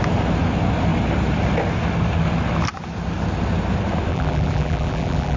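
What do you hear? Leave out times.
Ultralight aircraft's propeller engine running steadily at a low idle.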